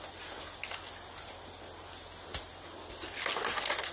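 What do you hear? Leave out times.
Insects, crickets or the like, trilling steadily on one high pitch, faint. Scattered sharp clicks and knocks.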